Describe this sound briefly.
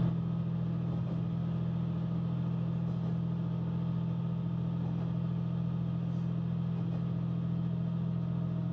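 Diesel railcar engine running steadily under power with a strong, even hum.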